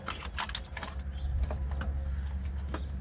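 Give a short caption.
Gloved hands working among plastic cowling and a wiring loom in an engine bay make scattered clicks and taps.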